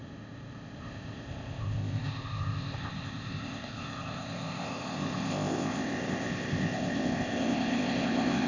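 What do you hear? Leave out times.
Toyota FJ Cruiser's 4.0-litre V6 engine running under load as it drives through mud, growing steadily louder as it approaches.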